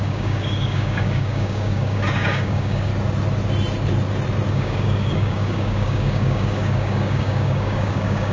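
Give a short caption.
Steady low hum with an even rushing noise over it, from the running pumps and water circulation of a marine reef aquarium.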